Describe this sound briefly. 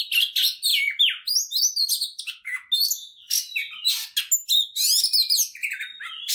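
Oriental magpie-robin singing nonstop: a fast, unbroken stream of varied whistles, chirps and trills.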